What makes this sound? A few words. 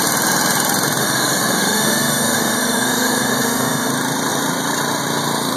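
boat engine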